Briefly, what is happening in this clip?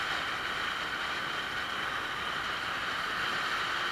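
Riding noise from a Yamaha Axis 90 scooter at cruising speed: a steady rush of wind and road noise with the small two-stroke engine running underneath.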